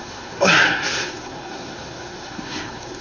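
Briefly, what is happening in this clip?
Forceful exertion breaths and grunts from a lifter doing a heavy seated dumbbell shoulder press. A cluster of breaths, a grunt and a low thump come as the dumbbells are hoisted into position.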